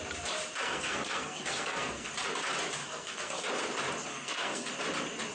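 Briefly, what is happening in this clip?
Small metallic clicks and taps from an Allen key working the mounting bolts of a metal heel-guard plate on a motorcycle, with birds calling in the background.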